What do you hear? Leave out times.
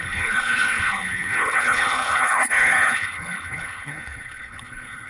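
700 snowmobile engine under throttle in deep snow, revving up and down over and over.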